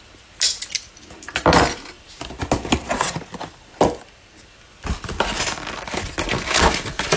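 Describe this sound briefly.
A trading-card hobby box being opened by hand: its wrapping tearing and crinkling, with scattered knocks and thumps of cardboard as the box and its packs are handled.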